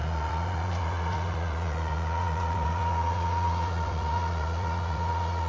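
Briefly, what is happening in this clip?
Tractor diesel engine running steadily at a constant speed under load: a low, even hum with a steady high whine over it.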